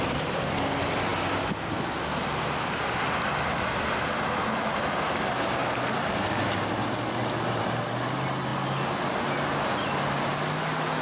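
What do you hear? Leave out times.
Fire apparatus going by on a road, with engine and tyre noise.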